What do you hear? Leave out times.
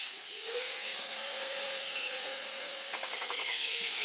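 Arc (stick) welding on a motorcycle muffler.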